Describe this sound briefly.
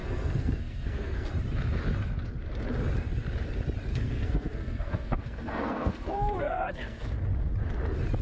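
Wind buffeting the microphone while a mountain bike runs fast downhill on a dirt singletrack, with the rumble of knobby tyres and the rattle of the bike over rough ground.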